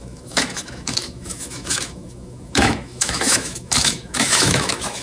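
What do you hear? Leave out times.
Irregular rustling and crinkling of paper being handled as a printed paper strip is held and wrapped around a small cork-stoppered glass bottle.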